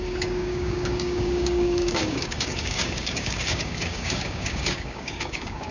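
Level crossing barrier mechanism running with a steady whine as the barriers rise. About two seconds in it winds down with a short falling pitch and stops as the booms reach the top. A quick run of clicks and knocks follows over low road rumble.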